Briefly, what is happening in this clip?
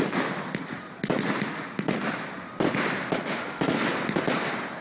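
Fireworks display.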